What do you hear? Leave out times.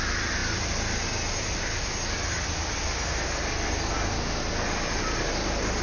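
A few faint crow caws over a steady low background rumble.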